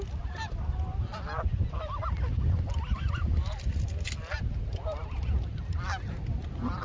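A flock of Canada geese honking, many short calls close together, over a low steady rumble.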